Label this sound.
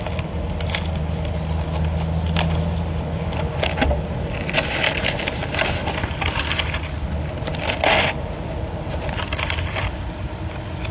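book pages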